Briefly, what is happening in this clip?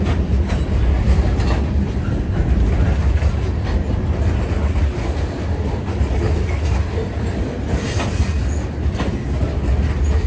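Open-top hopper cars of a CPKC freight train rolling past close by. Their steel wheels keep up a steady low rumble and click over the rail joints.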